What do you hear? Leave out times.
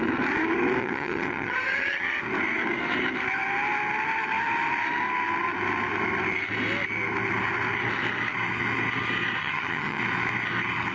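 Zip-line trolley pulleys rolling along the steel cable, under a steady rushing noise.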